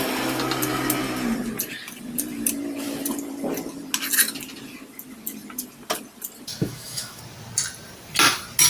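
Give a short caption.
Metal spoon clinking and scraping against a frying pan and a small glass bowl during a meal.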